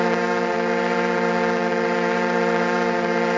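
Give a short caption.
Foghorn blowing one long, unbroken low blast that holds the same pitch and level without a break.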